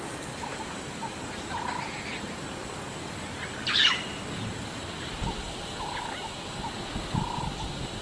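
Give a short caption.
Bush ambience with scattered wild animal calls.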